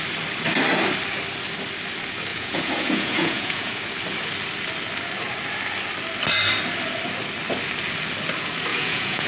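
Fish pieces and mustard-tomato curry paste sizzling softly in an aluminium kadai, with two sharp knocks, one about half a second in and one past halfway. Water is then poured into the pan, and the sizzling grows louder toward the end.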